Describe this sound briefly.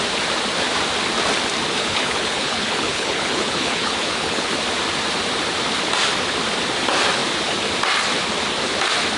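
Stream water running steadily.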